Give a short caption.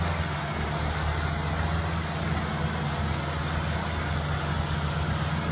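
Several diesel farm tractors running together under load as they pull a loaded sugarcane trolley.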